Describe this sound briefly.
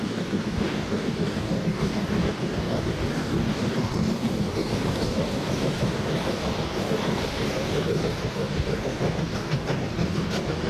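A steam locomotive working hard as it passes with its train of carriages, with exhaust and wheels clattering over the rails.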